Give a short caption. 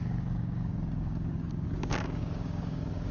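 Motorcycle engine pulling away and accelerating through the gears.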